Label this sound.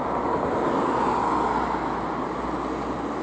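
siren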